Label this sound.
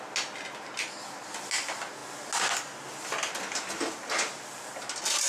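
CD case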